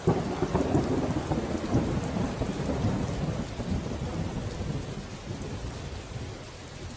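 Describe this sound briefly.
Thunder rumbling over steady rain.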